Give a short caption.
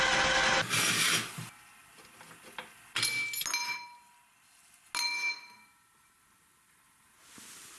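Electric meat grinder motor running with a steady hum, crunching through its load.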